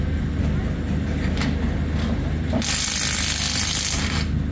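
Machinery at a fairground ride being dismantled: a steady low engine hum with a few sharp metallic clicks, then a loud hiss just under three seconds in that lasts a little over a second and stops suddenly.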